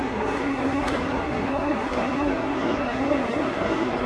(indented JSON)
{
  "title": "Neustadt-Nord, Cologne, Germany - parking area near railroad",
  "date": "2012-12-04 22:30:00",
  "description": "parking in front of dance center, people leaving the building, drops, trains, early winter night ambience\n(Sony PCM D50)",
  "latitude": "50.94",
  "longitude": "6.93",
  "altitude": "54",
  "timezone": "Europe/Berlin"
}